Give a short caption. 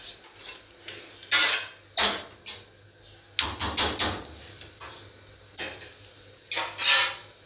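Metal spoon scraping and clinking against steel cooking pots and a colander in a long run of short, quick strokes, as cooked rice is scooped out and moved between pots.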